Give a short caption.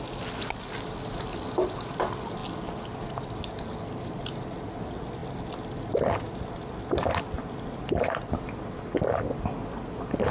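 A carbonated soda can cracked open with a couple of sharp clicks.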